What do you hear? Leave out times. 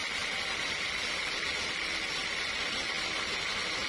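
Band sawmill blade ripping lengthwise through a large mahogany log: a steady, even high-pitched hiss of the cut.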